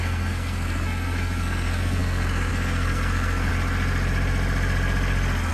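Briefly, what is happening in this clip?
Compact tractor engine running steadily, its low note stepping up and down several times as the tractor works with its pallet forks, lifting a log.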